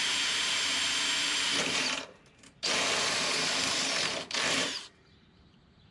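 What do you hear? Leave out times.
Cordless drill working at the lawn tractor's steel floor pan.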